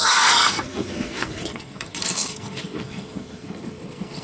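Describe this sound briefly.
Car tyre rolling over and crushing small plastic objects.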